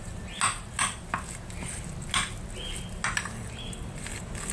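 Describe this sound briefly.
A utensil stirring a mixture of mashed boiled eggs and mayonnaise in a bowl: soft scraping.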